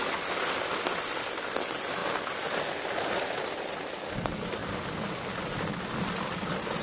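Steady rain falling, with a low rumble of thunder coming in about halfway through.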